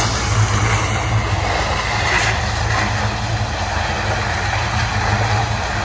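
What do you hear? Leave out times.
Portable drum concrete mixer running with a steady low hum.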